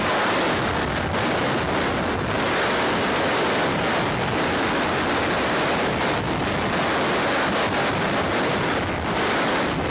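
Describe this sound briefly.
Loud, steady rush of freefall wind buffeting the camera microphone during a skydive.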